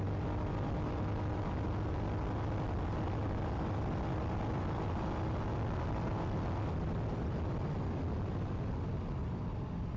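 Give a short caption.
Royal Enfield Hunter 350's single-cylinder engine running at road speed, with steady wind noise on the microphone.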